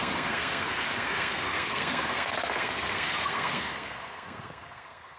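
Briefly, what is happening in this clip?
Pesa Dart electric multiple unit of PKP Intercity passing at speed.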